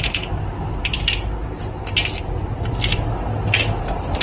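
Pepper mill grinding pepper onto a salad in short bursts of crisp crunching clicks, about five bursts roughly a second apart.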